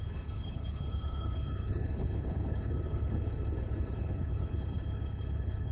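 Helicopter running at a steady pitch: a loud, even low rotor-and-engine rumble with a thin high turbine whine over it.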